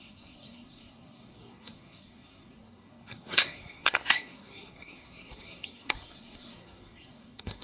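Metal spark plug wrench clinking on a chainsaw's spark plug as the plug is tightened down: a cluster of sharp metallic clinks about three and a half seconds in, with a few lighter ticks later.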